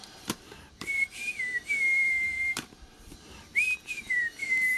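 A person whistling two short phrases, each mostly held on one high note after a quick bend up and down at its start. Two sharp clicks come in between, one before the first phrase and one right after it.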